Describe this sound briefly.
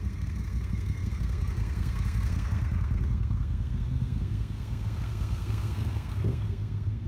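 Motorcycle engines running close by, a low, pulsing engine sound throughout.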